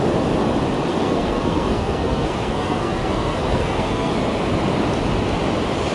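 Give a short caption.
Ocean surf washing up the sand, a steady rushing noise, with wind buffeting the microphone.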